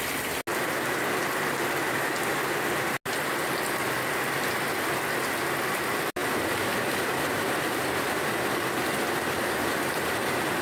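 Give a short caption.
Heavy tropical rain falling steadily, a constant even hiss, with rainwater runoff streaming over stones on the ground. The sound cuts out briefly a few times.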